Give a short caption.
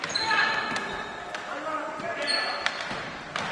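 Ball hockey play on a gymnasium's hardwood floor: sharp knocks of sticks and the ball striking the floor and boards, echoing in the hall, with players shouting to one another.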